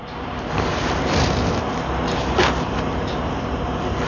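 Steel ladle stirring cooked quinoa and moong dal pongal in a cast-iron kadai: a low, steady rustle with one brief tap about two and a half seconds in.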